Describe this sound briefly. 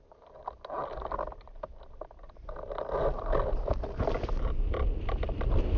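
Irregular knocks, rustles and gusts of wind on a hang glider pilot's microphone.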